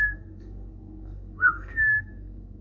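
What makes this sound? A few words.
whistle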